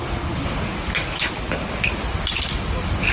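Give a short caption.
Plastic interlocking toy building blocks clicking and clacking as they are handled and set down on a tiled floor: a handful of scattered light clicks, some in quick pairs.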